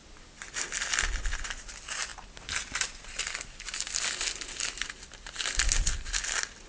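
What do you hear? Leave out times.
Small plastic zip-lock bags of rhinestone drills crinkling as they are handled and swapped.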